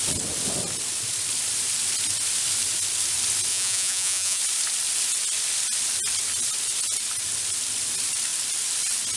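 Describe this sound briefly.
Heavy rain pouring steadily in a thunderstorm.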